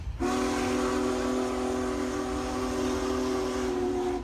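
Steam locomotive whistle: one long blast of about four seconds, several tones sounding together as a chord with hiss over them, starting and stopping sharply. A passing train rumbles low underneath.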